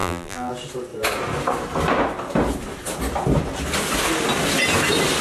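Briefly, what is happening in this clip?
Indistinct voices mixed with repeated knocks, bangs and clatter as household junk and furniture are handled and moved.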